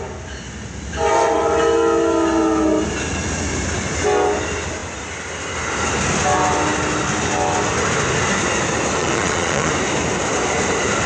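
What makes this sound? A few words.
train horn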